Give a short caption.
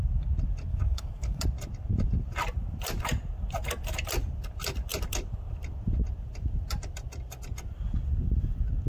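Scattered sharp clicks and taps of hands working the tiller handle and its throttle cable fittings.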